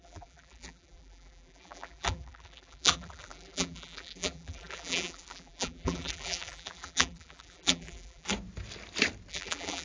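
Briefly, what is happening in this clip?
Hands squeezing, stretching and kneading a large lump of glossy slime mixed with glitter, making irregular sticky clicks and pops, with a few quieter pauses.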